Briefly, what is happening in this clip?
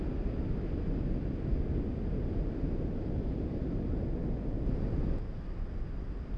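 Wind blowing across the microphone.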